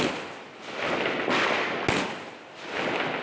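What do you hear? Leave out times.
Aerial fireworks (skyshots) firing shot after shot.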